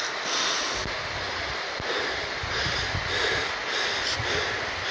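A person breathing audibly close to a phone microphone while walking uphill on snow, in a breath about every second. Two sharp clicks come about a second in and again a second later.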